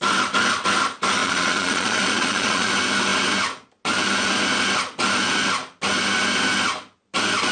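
Arçelik 700-watt hand blender motor driving its chopper bowl, crushing partly thawed frozen strawberries with sugar. It runs in pulses: a few quick bursts in the first second, one run of about two and a half seconds, then runs of about a second with short breaks between them.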